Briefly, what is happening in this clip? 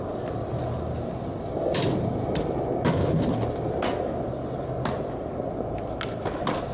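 Skateboard wheels rolling over rough concrete, broken by a series of sharp wooden clacks as the board pops off its tail and lands back on its wheels.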